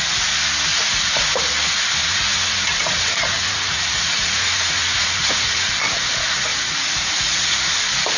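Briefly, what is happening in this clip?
Rice and sliced pork sausage sizzling as they are stir-fried in a stainless steel wok, with a steady hiss and the metal spatula scraping and clinking against the pan many times.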